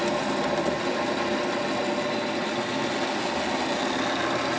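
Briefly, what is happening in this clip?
Drill press running, its bit cutting down through an aluminium airframe tube, a steady mechanical whir.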